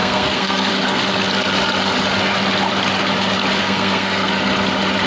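Shallow tube-well pump running with a steady hum while its water gushes out of the outlet pipe, splashing over a sack and into the pond.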